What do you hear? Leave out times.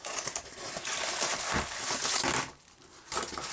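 A taped brown-paper parcel being cut and pulled open by hand: the paper and packing tape crinkle and tear in irregular rustles.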